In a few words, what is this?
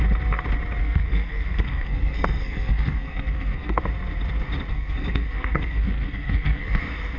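siren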